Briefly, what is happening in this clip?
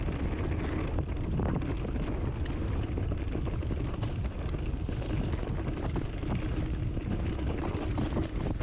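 Wind buffeting hard on the microphone over a steady low drone, as from a moving vehicle, holding at much the same pitch throughout.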